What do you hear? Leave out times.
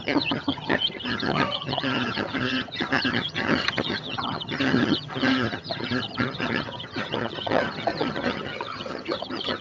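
A flock of young chicks peeping constantly, many high, short chirps overlapping, with frequent light taps among them.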